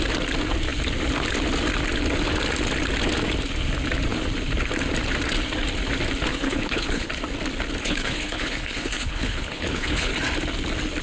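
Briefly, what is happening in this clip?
Mountain bike riding over a rocky trail: wind rushing over the microphone with a constant low rumble and dense rattling and clattering of the bike.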